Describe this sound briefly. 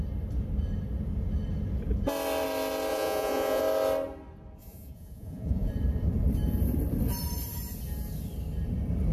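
Canadian National diesel freight locomotives passing a road crossing.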